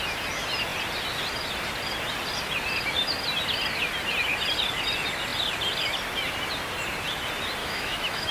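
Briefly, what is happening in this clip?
Outdoor mountain ambience.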